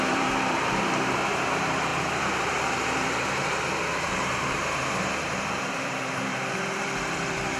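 New Holland CR9070 combine's diesel engine running steadily, a low even hum under a broad rushing hiss.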